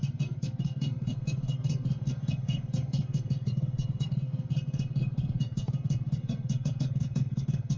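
Suzuki Satria 120's two-stroke single-cylinder engine idling steadily through an aftermarket AHM Malaysia racing exhaust, a rapid low pulsing with no revving. A regular high ticking runs over it about six times a second.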